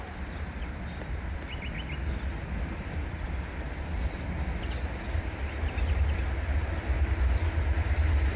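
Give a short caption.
Low rumble of an approaching train growing steadily louder.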